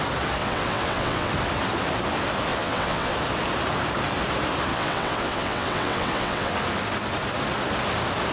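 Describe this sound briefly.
Steady rush of a waterfall and fast-flowing river water in a rock canyon.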